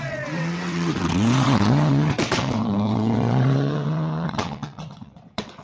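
Mitsubishi Lancer Evolution X rally car's turbocharged four-cylinder engine through a hairpin: the revs dip and wobble as the driver lifts and turns in, then climb steadily as the car accelerates away. The sound fades near the end, with a few sharp cracks.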